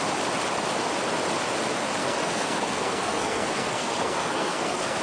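Whitewater river rapids rushing, a dense, steady noise of churning water that cuts off suddenly near the end.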